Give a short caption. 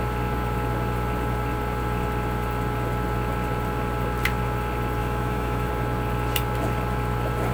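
A steady electrical hum made of several pitches, with a few sharp clicks from handling the plastic parts.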